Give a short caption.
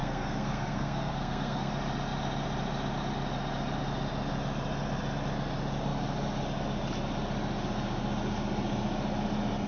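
Caterpillar D9N crawler dozer's V8 diesel engine running steadily.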